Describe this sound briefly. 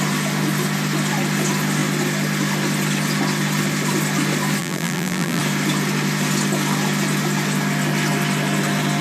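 Aquarium filter running: a steady wash of moving water over a constant low hum from the pump.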